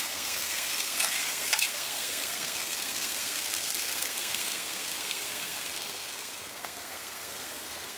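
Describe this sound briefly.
Sliced onion hitting a hot oiled cast-iron skillet and sizzling loudly.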